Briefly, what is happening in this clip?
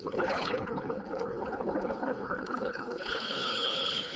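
Scuba diver's regulator breathing, heard through an underwater camera housing.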